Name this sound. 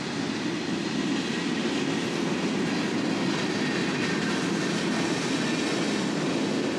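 powered parachute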